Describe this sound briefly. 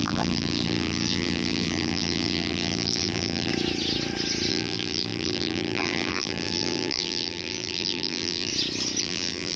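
Soup bubbling in an aluminium pot as a metal ladle stirs it.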